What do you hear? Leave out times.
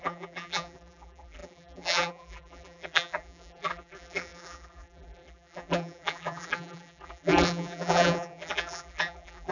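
Steel bench vise being cranked tight on the plastic heads of old action figures.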